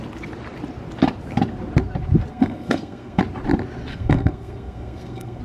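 Handling noise: about ten irregular light clicks and knocks over four seconds, then a steady low background rumble near the end.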